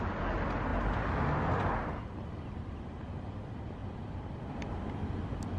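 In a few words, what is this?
traffic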